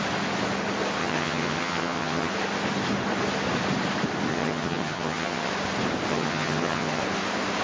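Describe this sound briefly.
Motorboat running at speed: a steady engine drone under heavy wind buffeting on the microphone and the rush of water from the hull and wake.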